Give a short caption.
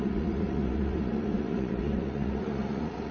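Cormak Z5020 Vario 1100 W drill press motor and spindle running with a steady hum.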